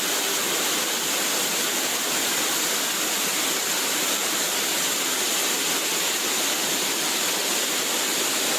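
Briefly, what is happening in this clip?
QSQ-2200 multi-blade stone cutting machine's large circular saw blade cutting through a stone block under a water spray: a steady, loud rushing hiss with no break.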